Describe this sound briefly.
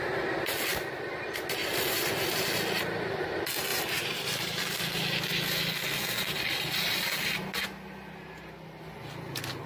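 MIG welding arc crackling steadily as wire is fed from a MultiPro Expert 450W inverter welder, with a few sharp pops.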